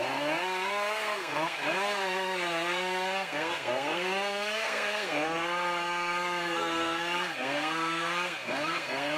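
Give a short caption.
Chainsaw cutting into a Sitka spruce trunk at full throttle, its pitch sagging and recovering as the chain bogs in the cut.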